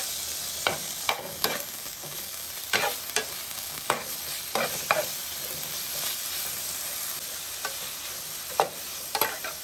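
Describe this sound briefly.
Sliced beef sizzling in a frying pan while a metal spatula stirs it, scraping and clacking against the pan many times.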